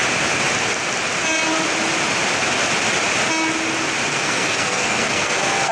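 Horn of an approaching JR 205 series electric commuter train sounding two short toots, about two seconds apart, over the steady hiss of heavy rain.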